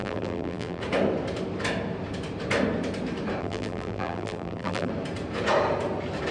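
Shipyard metalwork noise: irregular metal knocks and clanks, roughly one a second, over a steady low machine hum.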